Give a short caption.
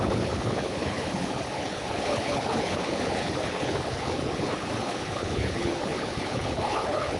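Storm wind blowing hard across the microphone, with heavy rain and harbour waves washing against the quay wall. The rushing noise runs steadily and swells and eases a little.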